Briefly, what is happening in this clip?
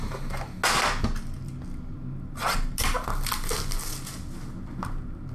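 Hands handling trading-card boxes and packaging on a glass counter: a string of sharp knocks and clicks, with short spells of tearing and crinkling.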